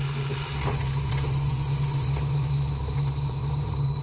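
CNC machining centre drilling 316L stainless steel with a Kennametal KenTip modular carbide drill under coolant spray: a steady machine drone, with a deeper hum and a high, steady whine setting in about half a second in.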